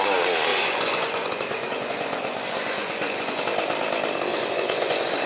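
Chainsaw engine running, its revs falling away in the first moment and then holding at a steady run.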